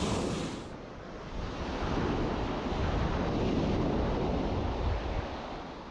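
Surf breaking and washing up a gravel beach, swelling to its loudest in the middle and easing off near the end, with wind buffeting the microphone.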